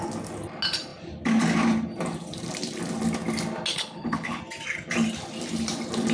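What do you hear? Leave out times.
Kitchen tap running into a stainless steel sink while brass vessels are washed and rinsed, with frequent clinks and knocks of brass against the steel.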